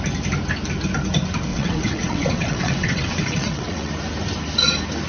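Fork beating an egg and goat-milk mixture in a glass bowl: faint liquid sloshing with light ticks of the fork against the glass, and one sharper click near the end.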